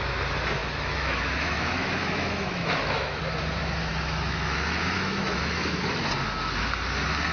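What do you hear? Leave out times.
Caterpillar wheel loader's diesel engine running under load, its pitch rising and falling again and again as the machine is revved and manoeuvred.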